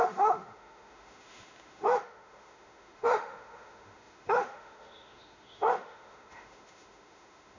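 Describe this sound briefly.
Nova Scotia Duck Tolling Retriever barking at the white-draped 'ghost' figures of a temperament test.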